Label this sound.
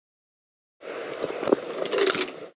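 thrown water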